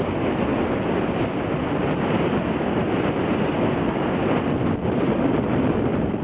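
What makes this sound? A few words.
wind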